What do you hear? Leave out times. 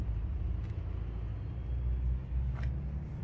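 Audi A6 engine idling steadily.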